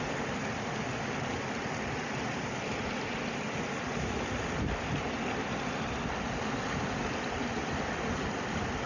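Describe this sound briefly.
River water rushing and splashing over and around rocks in a shallow riffle, a steady even rush.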